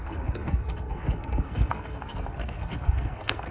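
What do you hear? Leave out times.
Hoofbeats of a ridden horse cantering on loose sandy dirt: a run of dull, uneven thuds with some sharper clicks.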